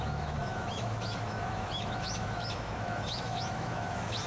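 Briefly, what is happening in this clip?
Small birds chirping, many short high calls repeated throughout, over a steady low background rumble.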